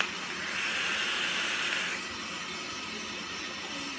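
Draw on an e-cigarette tube mod and tank: a click, then about a second and a half of hiss as air is pulled through the atomiser while the coil fires and vaporises the e-liquid.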